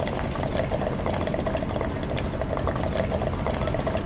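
Water bubbling fast and steadily in a coffee-mug water pipe as shisha smoke is drawn through it, starting just after the start and cutting off sharply at the end when the draw stops.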